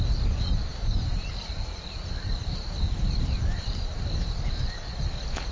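Bush ambience: a steady high insect drone, with scattered short high chirps over a low rumble. There is one sharp click near the end.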